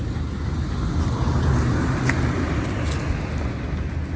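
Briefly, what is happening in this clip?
A car driving past.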